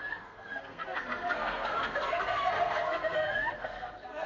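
Studio audience laughing, many voices together, swelling about a second in and dying away near the end.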